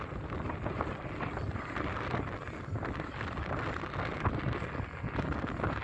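Wind buffeting the camera microphone, a steady crackling rumble with no clear engine or rotor tone.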